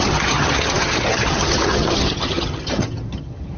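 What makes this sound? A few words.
plastic bag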